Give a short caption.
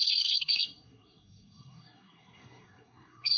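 Cucak kerinci (cream-striped bulbul) calling.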